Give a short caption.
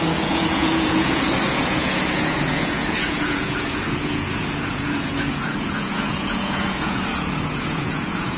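A motor vehicle engine running steadily, with a low hum that drifts slightly in pitch.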